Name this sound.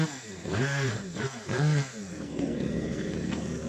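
chainsaw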